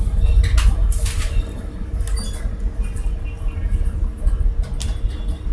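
A few scattered light clicks from a computer keyboard and mouse, over a steady low electrical hum and microphone rumble.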